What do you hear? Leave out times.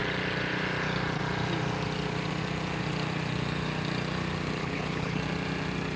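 An engine running steadily at idle.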